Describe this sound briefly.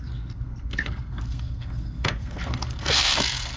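Scattered sharp metallic clicks and knocks from hand tools working on the door hinge bolts of a third-generation Camaro.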